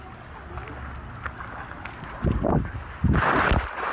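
A swimming pool splash as someone jumps in, about three seconds in: a short loud burst, then a louder rush of splashing water.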